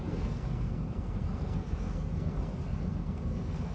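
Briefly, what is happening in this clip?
A small motor pilot boat under way: its engine drones steadily underneath while water rushes along the hull.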